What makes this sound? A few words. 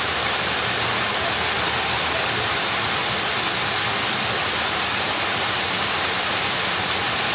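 waterfall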